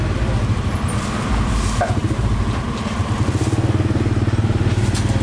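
A motor vehicle engine running close by over street noise, its fast, even putter growing stronger about halfway through.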